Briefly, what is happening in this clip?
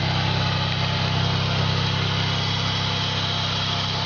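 Gilson 18 hp riding mower's engine running steadily at a constant speed, without revving up or down.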